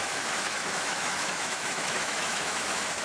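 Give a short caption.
Heavy hail falling: a dense, steady hiss of hailstones striking hard surfaces.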